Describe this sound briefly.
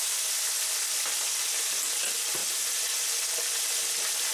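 Chicken strips coated in potato starch deep-frying in hot oil in a frying pan: a steady, dense sizzle with scattered pops and crackles.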